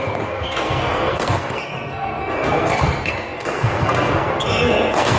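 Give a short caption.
Badminton rally: rackets striking the shuttlecock and court shoes squeaking in short chirps on the sports-hall floor, over the same kind of hitting and squeaking from neighbouring courts.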